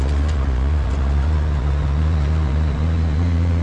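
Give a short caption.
Motorcycle engine running steadily under way.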